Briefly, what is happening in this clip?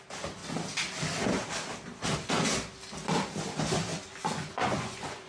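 Unpacking noise: a cardboard box being opened and a plastic-wrapped aluminium folding ladder pulled out of it, with cardboard and plastic film rustling and scraping and irregular knocks.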